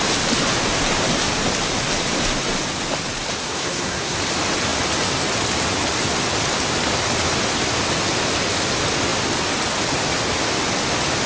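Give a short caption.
Steady rushing water of a stream and waterfall, an even hiss with no breaks.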